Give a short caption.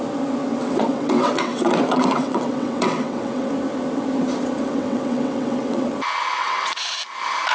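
A steady hum with a few sharp metal knocks.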